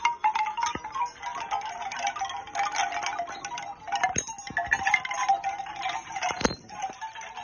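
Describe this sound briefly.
Many hanging metal tube wind chimes ringing together as a hand sets them swinging, with many overlapping sustained tones.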